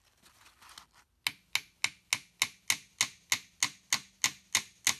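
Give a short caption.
Metal parts of a Mercedes-Benz 190SL steering box clicking and knocking as the stiff sector shaft is worked loose.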